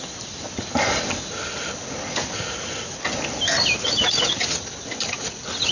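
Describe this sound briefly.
Close-up eating sounds: chewing, lip smacks and small clicks as rice and curry are eaten by hand off a banana leaf. Behind them a bird repeats a short, rapid trilling call several times.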